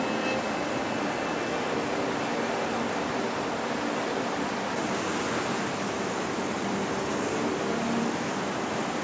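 Surf from the incoming tide washing up a sand beach: a steady rush of breaking waves and foam.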